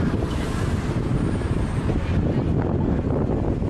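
Wind buffeting the microphone of a camera carried on a moving bicycle: a steady, loud low rumble.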